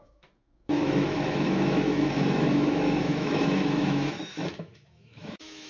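Cordless drill boring through the back panel of a wall cabinet, starting suddenly about a second in and running steadily under load for about three seconds before stopping. A second, quieter run of the drill follows near the end.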